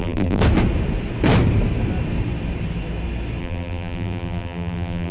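Aerial firework shells bursting: several sharp bangs in quick succession within the first second and a half, followed by a steady low rumble.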